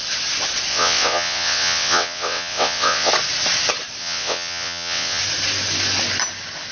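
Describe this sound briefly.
Shrimp and noodles sizzling in a metal wok as a spatula stirs and tosses them, scraping and clinking against the pan in quick irregular strokes.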